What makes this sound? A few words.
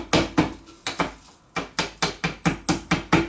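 dust case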